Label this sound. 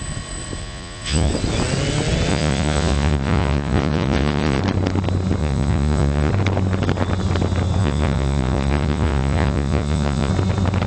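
drone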